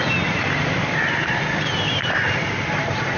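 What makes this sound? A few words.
crow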